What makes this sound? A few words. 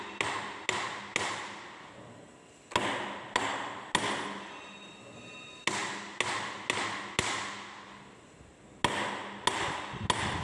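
hammer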